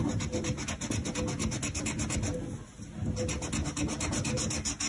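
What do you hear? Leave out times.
Felt-tip marker rubbed on its side back and forth over paper.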